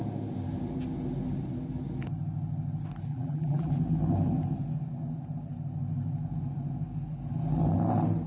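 Ram pickup truck's engine catching at the start and then running at a steady idle, rising briefly in revs twice, around three and a half to four and a half seconds in and again about seven and a half seconds in.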